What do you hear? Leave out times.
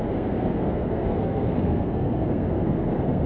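Steady, loud rush of airflow on the microphone of a camera mounted on a hang glider's wing in flight, a dense low-pitched noise that hardly changes.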